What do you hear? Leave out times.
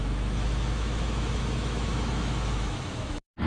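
Fire engine's roof-mounted water cannon spraying a jet of water, a steady rushing noise over the low hum of the engine and pump.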